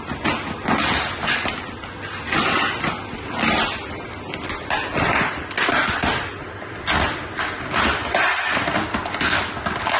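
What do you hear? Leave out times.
Marine-grade cast vinyl wrap film crackling and rustling in irregular bursts as it is peeled back off a boat hull, stretched and smoothed down by hand.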